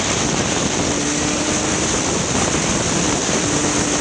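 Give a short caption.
Steady rush of wind and running vehicle noise while travelling, with a faint hum that fades in and out a few times.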